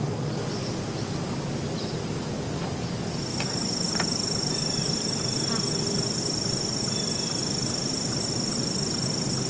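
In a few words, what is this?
insect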